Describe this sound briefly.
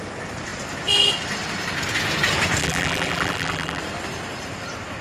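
Outdoor street ambience.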